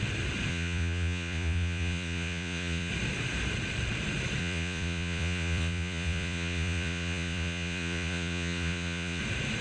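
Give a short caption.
Yamaha R3's 321 cc parallel-twin engine running hard at high, nearly constant revs near top speed, its note steady with no gear changes, over a heavy low rush of wind on the microphone.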